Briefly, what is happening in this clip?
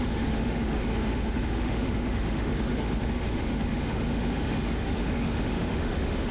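Interior of a Volvo B7TL double-decker bus on the move: the six-cylinder diesel runs steadily under a low rumble, with the engine cooling fan's faint whirr over it, the fan trying to 'hoover'.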